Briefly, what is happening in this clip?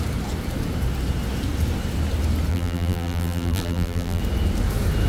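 Steady hiss of heavy rain mixed with road traffic.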